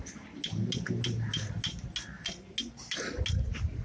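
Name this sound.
metallic clicking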